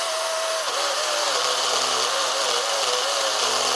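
HO-scale slot car's small electric motor whining at full speed while its silicone tires spin against sandpaper, truing them. The whine is steady at first, then dips and wavers in pitch from about a second in as the tires bear on the sandpaper, over a constant hiss.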